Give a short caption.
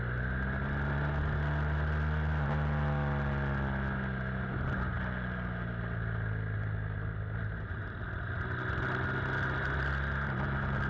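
BMW F800R's parallel-twin engine running under way, its pitch rising and falling as the rider accelerates and eases off through the bends.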